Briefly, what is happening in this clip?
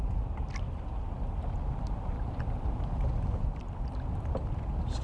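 Steady low rumble of water moving against the side of a boat, with a few faint light splashes and ticks as a musky is held by the tail in the water.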